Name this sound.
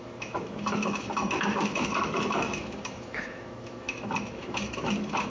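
wheel stand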